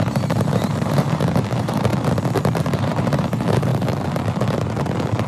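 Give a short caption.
Large fireworks display going off in a continuous, dense barrage of bangs and crackles over a low rumble, with no break.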